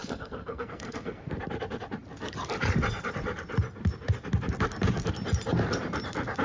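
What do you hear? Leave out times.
Giant schnauzer panting in spells, with short quiet pauses between.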